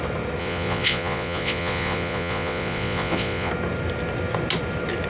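Fingers picking and peeling packaging tape off the cells of a laptop battery pack: faint crinkling and scratching, with two sharp clicks, one about half a second in and one near the end, over a faint steady hum.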